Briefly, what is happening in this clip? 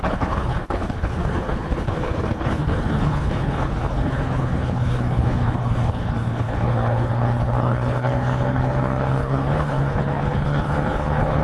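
Hyosung GT125's 125 cc V-twin engine running at speed on the road, with wind rushing over the microphone.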